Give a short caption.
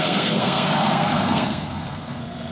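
Turbine engine of a jet-powered dragster van.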